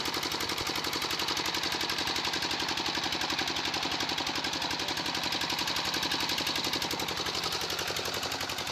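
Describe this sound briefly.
A 25 hp Petter-type ('Peter') diesel engine running steadily at working speed, its firing strokes a fast, even pounding, with the flat drive belt and line shaft of a flour mill turning under load.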